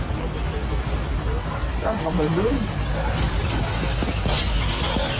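Steady high-pitched chorus of insects, with faint distant voices about two seconds in.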